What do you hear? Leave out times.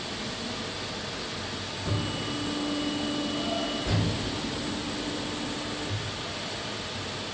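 EPS foam pattern-embossing press running with a steady mechanical hum.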